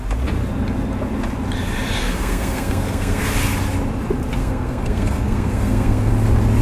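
A steady low engine-like hum with an even, unchanging pitch, growing slowly louder.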